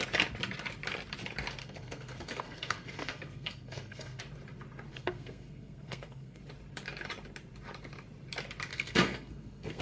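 Clear plastic parts bags being handled, crinkling and rustling with many quick, irregular crackles and clicks. It is busiest at the start and again near the end, where the rustling grows louder.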